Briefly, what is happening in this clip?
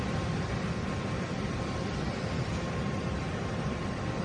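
Okuma Multus U3000 mill-turn machine running in its enclosure, its milling spindle turning a tool: a steady machine noise with a thin high steady tone.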